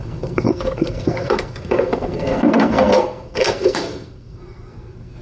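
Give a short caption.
Clicking, knocking and clatter of ceramic mugs, coffee capsules and a Nespresso coffee machine being handled, with a low steady hum behind.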